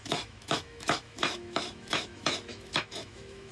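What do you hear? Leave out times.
A knife chopping celery on a cutting board.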